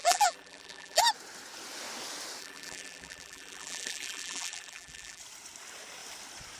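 Three short, loud, high-pitched yips from a small Pomeranian-type dog, about a second apart, followed by the steady wash and splash of shallow surf.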